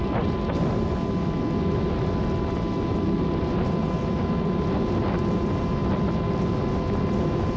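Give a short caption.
Onboard-camera audio of a Ritewing Z3 flying wing in flight: heavy wind rushing over the camera with a steady electric motor and propeller whine.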